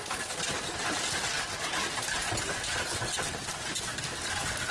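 Ox-cart rolling along a dirt road, its cart and harness clattering and knocking irregularly.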